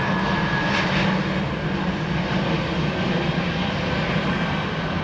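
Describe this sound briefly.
Airbus A321neo's two Pratt & Whitney PW1130G geared turbofans at takeoff thrust through the takeoff roll and climb-out.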